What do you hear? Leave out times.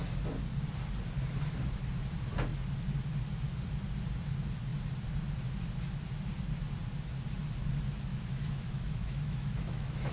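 A steady low background hum.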